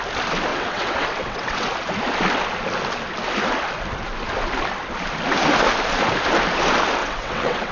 Soundscapes > Nature
lake shore-day-waves 1
Ambient recording in a lake shore. Medium wind. Some seagulls and dogs might be heard.